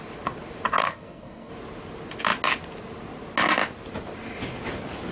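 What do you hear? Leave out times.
Small metal beads clicking as they are set down one at a time on a hard work surface.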